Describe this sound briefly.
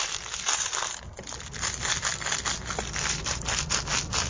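Clear plastic bag crinkling and crackling as a mesh stress ball filled with small balls is squeezed inside it, a rapid, uneven run of crackles.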